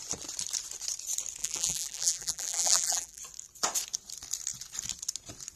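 Foil wrappers of Magic: The Gathering collector booster packs crinkling, with irregular clicks and rustles as stacks of packs are picked up, fanned and set down.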